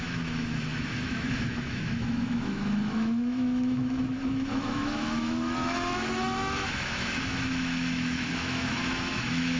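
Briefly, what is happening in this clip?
1965 Cobra's Ford V8 at racing speed, heard from the open cockpit. The engine note climbs in pitch and drops back again and again as the car accelerates, shifts and lifts through the corners, over a steady rush of wind and road noise.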